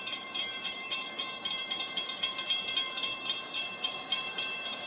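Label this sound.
train wheels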